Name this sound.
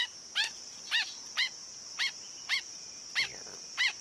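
bird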